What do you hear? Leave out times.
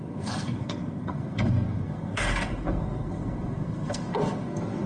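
A few door knocks and bangs.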